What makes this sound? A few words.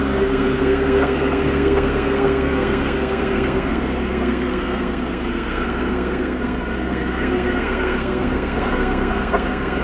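motor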